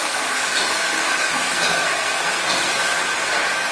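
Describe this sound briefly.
Chicken frying in a wok over a gas burner: a steady sizzling hiss, broken by a few sharp clinks of the metal ladle against the wok.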